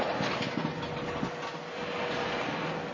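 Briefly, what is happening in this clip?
Factory machinery running: a dense, steady mechanical noise with a constant hum and a few sharp knocks.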